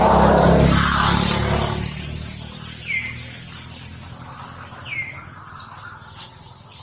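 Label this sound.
animal call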